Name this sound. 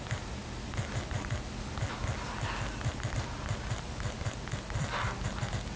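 touchscreen typing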